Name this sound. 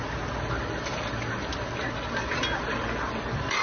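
boiling pot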